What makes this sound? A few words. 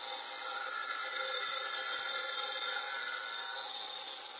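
electric motor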